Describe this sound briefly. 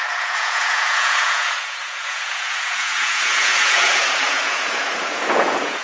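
Street traffic, with double-decker buses and cars passing.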